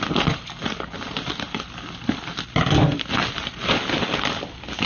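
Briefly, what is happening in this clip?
Bubble wrap and a plastic mailer bag crinkling and rustling as a parcel is unwrapped by hand.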